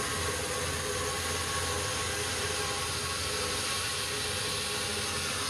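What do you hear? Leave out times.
Band saw running steadily, its blade cutting a curve through a thick round of wood.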